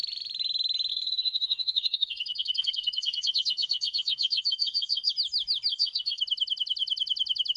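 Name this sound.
songbird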